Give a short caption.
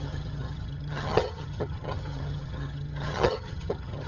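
Tractor-mounted hydraulic post pounder driving a wooden fence post into the ground.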